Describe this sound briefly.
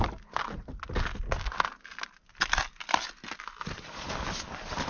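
A car's rear door is opened.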